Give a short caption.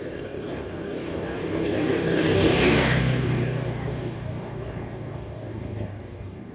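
A motor vehicle passing by.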